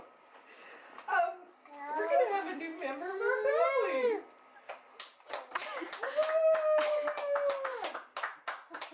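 Toddler babbling and squealing in rising and falling glides, then paper crinkling and rustling as a gift is handled, with one long drawn-out vocal note in the middle of the rustling.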